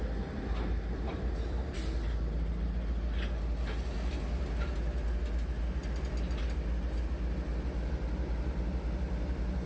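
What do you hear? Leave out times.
Two GE ES40DC diesel-electric locomotives rolling slowly past at close range, their V12 diesel engines running with a loud, steady low rumble.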